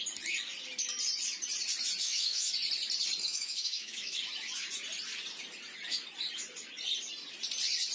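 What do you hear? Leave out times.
A flock of caged cockatiels and other pet parrots chattering and chirping together in a dense, high-pitched, continuous chorus.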